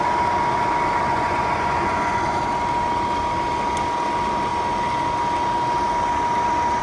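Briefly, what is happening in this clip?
Bridgeport Series 1 milling machine running with its spindle turning, a steady whine over a machine hum.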